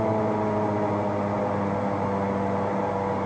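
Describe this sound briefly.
Simulated aircraft engine drone in a Piper Chieftain flight simulator.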